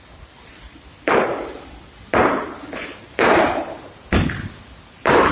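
Footsteps of hard-soled shoes on a tiled floor, about one a second, starting about one and a half seconds in, each step ringing briefly in the bare, empty room.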